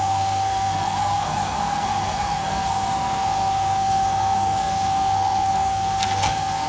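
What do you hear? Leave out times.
Diaper packing machine running: a steady high whine over a low hum.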